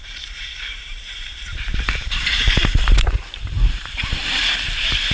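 Snowboard scraping over snow, building about two seconds in, then a fall: a run of thuds and knocks with one hard impact near the middle, followed by a steady hiss of sliding through the snow.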